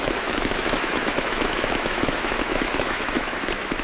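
Audience applauding, a dense steady patter of many hands, dying away near the end.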